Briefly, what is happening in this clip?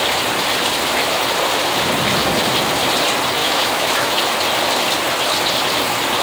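Steady heavy rain falling on a flooded yard and street, an even hiss of drops on standing water.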